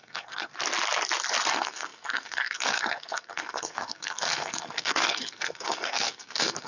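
Clear plastic packaging bag crinkling and rustling as it is handled and opened, with one sharp click about five seconds in.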